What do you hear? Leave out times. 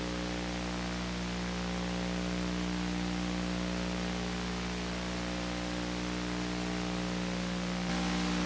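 Steady electrical hum with a stack of buzzing overtones under a constant hiss, unchanging throughout.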